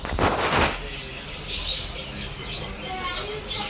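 Small cage birds chirping over and over in short, high calls, with a brief loud rustle about half a second in.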